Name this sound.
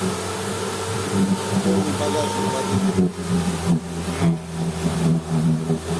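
SUV engine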